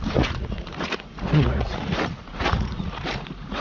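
Footsteps on stony, gravelly ground: a series of short, irregular crunches.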